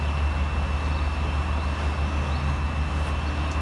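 Steady low hum with hiss and a thin high whine, unchanging throughout: constant machine-like background noise in the room.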